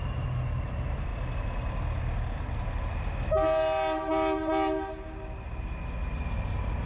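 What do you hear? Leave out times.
Semi trucks' air horns blown in chord blasts.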